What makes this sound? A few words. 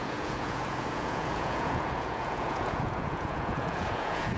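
siren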